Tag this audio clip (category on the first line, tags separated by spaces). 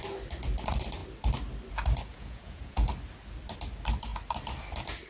Sound effects > Objects / House appliances
clicks computer game